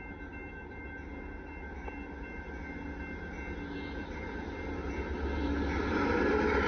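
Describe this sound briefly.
Amtrak Texas Eagle passenger train approaching a grade crossing.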